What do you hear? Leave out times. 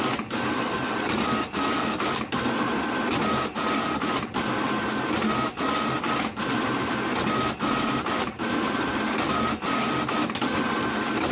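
Printer running and printing page after page, with short high motor whines that come back again and again in a regular pattern over a steady mechanical whirr.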